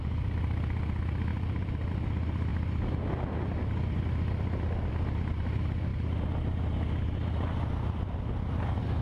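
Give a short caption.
Harley-Davidson V-twin motorcycle engine running steadily while riding along a road, its low exhaust note loud throughout.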